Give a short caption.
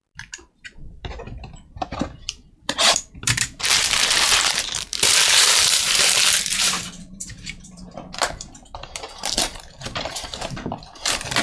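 Plastic shrink wrap being torn and crinkled off a trading-card hobby box, along with clicks and rustles of the cardboard box being handled.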